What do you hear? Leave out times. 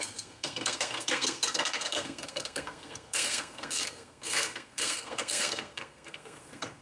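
Socket ratchet clicking in quick runs, with short pauses, as the 10 mm bolts holding a hybrid battery cooling fan are loosened.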